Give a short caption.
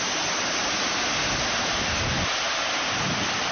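Steady, loud rushing of a waterfall and the water cascading over rocks below it.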